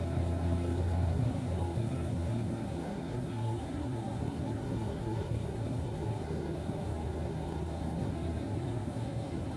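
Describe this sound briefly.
Tractor diesel engine working hard under heavy load, pulling a fully loaded sugarcane trolley and puffing black smoke.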